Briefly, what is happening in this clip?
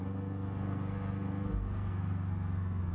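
Subaru BRZ flat-four boxer engine, with unequal-length headers and a Perrin resonated exhaust, heard from a bumper-mounted microphone.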